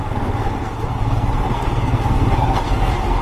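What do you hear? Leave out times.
Royal Enfield Himalayan's 411 cc single-cylinder engine running steadily as the motorcycle rides over a rough dirt road.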